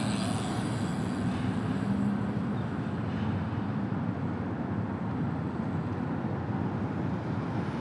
Soundscapes > Urban
Every year there is an event where several thousand people ride their bicycles around the city. This is one of the locations I chose to record, on a downhill coming off of a bridge in downtown so there are various other city sounds as well.
bike, city, crowd, cycle, field-recording, freewheel, riding, urban, voices